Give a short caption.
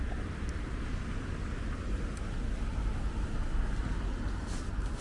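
Steady city street ambience: a continuous low rumble of road traffic.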